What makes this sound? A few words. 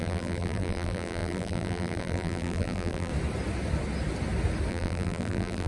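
water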